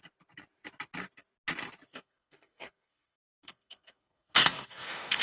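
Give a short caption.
Clinks and knocks of a stand mixer's bowl and attachment being handled and fitted.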